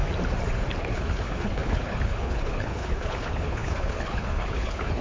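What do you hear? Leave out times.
Steady rushing of running water, with small drips and ticks scattered through it.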